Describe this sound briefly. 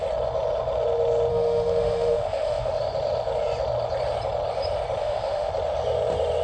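Small electric drive motors of radio-controlled toy construction models, a bulldozer and a dump truck, whining steadily as they run.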